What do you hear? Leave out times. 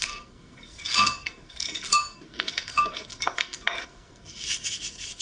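Utensils clinking and tapping against dishes as sautéed zucchini is mixed and salted; many short strikes that ring briefly.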